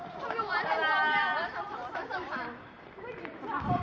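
Several people talking over one another in raised voices, loudest about a second in where one high-pitched voice dominates. A brief low bump near the end.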